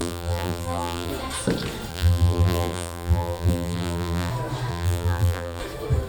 Istanbul, Istiklal - Walk on Istiklal Caddesi with a shoppin mall visit
22 August